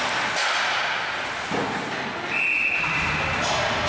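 Ice hockey rink during play: knocks and thuds of sticks, puck and boards over the arena's echoing noise, then a referee's whistle blown once and held for about a second, about two and a half seconds in, stopping play.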